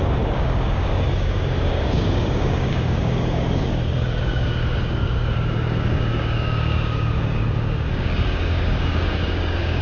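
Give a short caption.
A vehicle driving along a road: a steady low engine drone with road noise, and faint whines that slowly rise and fall in pitch as speed changes.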